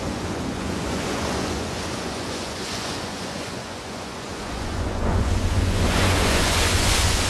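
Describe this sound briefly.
Sea waves washing and wind blowing.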